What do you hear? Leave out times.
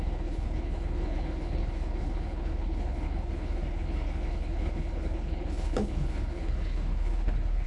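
A steady low mechanical drone, like a motor or engine running.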